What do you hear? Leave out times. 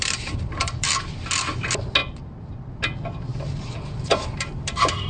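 Ratchet wrench and socket clicking and clinking at a bolt on a car's front brake caliper, in irregular bunches of sharp clicks over a steady low hum.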